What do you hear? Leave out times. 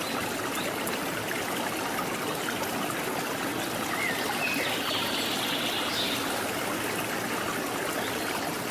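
Steady rushing background noise.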